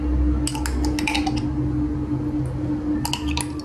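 Metal spoon clinking and scraping against a glass jar while scooping out thick tomato paste: two short runs of sharp clicks, about a second in and again near the end, over a faint steady hum.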